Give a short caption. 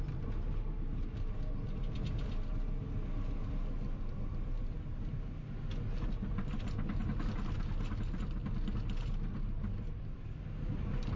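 Cat 963K track loader working: its diesel engine runs steadily under load while the tracks and machine give off rapid metallic clicks and clanks.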